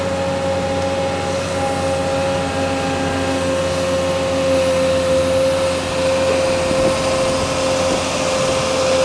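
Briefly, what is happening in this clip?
Truck engine running at a steady speed with a steady hum, under rushing wind and road noise.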